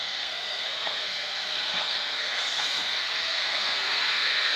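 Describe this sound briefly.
Former Great Eastern Railway J15 0-6-0 steam locomotive No. 564 and its coaches passing close by: a steady hiss of steam over the rolling noise of wheels on rail, growing louder throughout.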